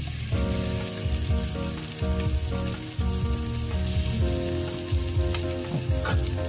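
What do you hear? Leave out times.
Salmon steaks sizzling in hot oil in a nonstick frying pan, with a spoon and spatula scraping and turning the fish.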